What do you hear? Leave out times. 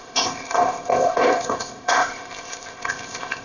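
A spoon stirring flour and jaggery water in a stainless steel bowl, scraping and clinking against the steel.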